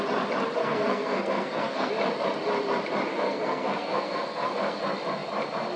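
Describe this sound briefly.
Model steam locomotive pulling freight cars along the layout track: a steady mechanical rumble and hum of its motor and wheels.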